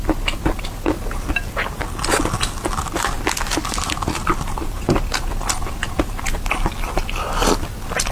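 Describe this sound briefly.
Close-miked eating: a person biting and chewing food.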